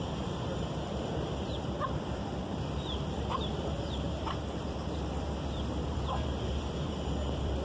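Chickens making a handful of short clucks and chirps, some falling quickly in pitch, scattered over steady background noise.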